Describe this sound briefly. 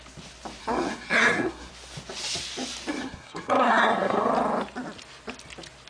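A litter of young Hungarian Vizsla puppies calling out as they jostle in a heap.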